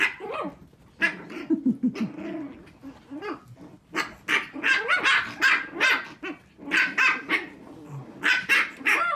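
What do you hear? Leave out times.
Six-week-old Shih Tzu puppies barking at each other in a play fight: rapid, sharp, high puppy barks in bursts.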